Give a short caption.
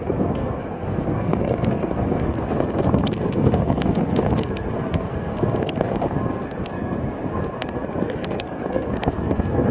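Wind buffeting the microphone over steady road rumble from a velomobile rolling on asphalt at about 20 mph, with a faint thin whine and scattered light ticks.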